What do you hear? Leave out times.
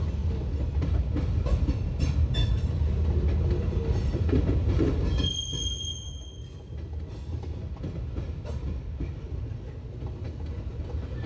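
Freight train rolling past with a steady low rumble of wheels and cars, and clicking of wheels on the rails.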